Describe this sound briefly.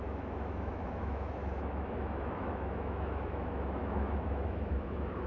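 Steady rumbling noise with a hiss.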